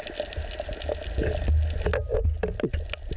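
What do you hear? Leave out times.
Water heard through an underwater camera during a night dive.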